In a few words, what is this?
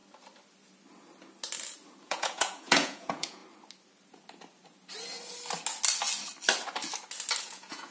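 electric screwdriver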